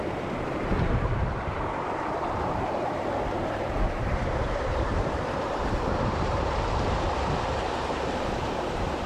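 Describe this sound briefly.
Creek water rushing loudly over a shallow riffle, with wind rumbling on the microphone.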